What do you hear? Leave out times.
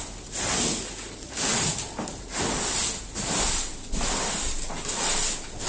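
Short-handled hand broom sweeping a carpet.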